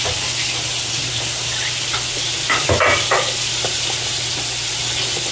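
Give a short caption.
Steady hiss with a low hum, broken by a few short soft clicks and taps.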